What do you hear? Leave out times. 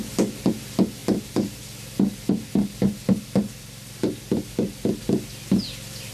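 Rubber mallet tapping a large mortar-backed ceramic tile into place against a concrete counter face.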